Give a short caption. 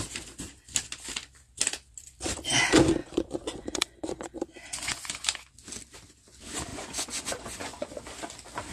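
Irregular rustling, scraping and crinkling of a nylon backpack and bags being handled, with zipper-like rasps.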